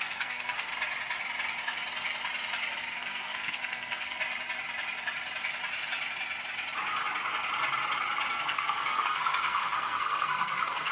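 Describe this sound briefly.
Model passenger train running on the layout's track: a steady rattling whir of wheels on rail and a small electric motor.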